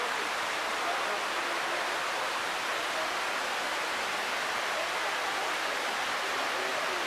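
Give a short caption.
A tall indoor waterfall: a curtain of water pouring down a multi-storey wall, giving a steady, even rush.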